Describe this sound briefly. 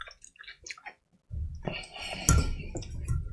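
A person eating salad close to the microphone.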